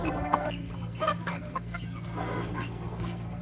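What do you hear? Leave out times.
A mixed flock of chickens clucking and calling as they feed, with many short sharp taps scattered through.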